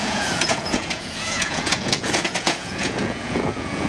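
Automated side-loader garbage truck's arm setting an emptied trash cart down at the curb, with a quick run of rattling knocks and clatters from the cart and grabber over the truck's engine running.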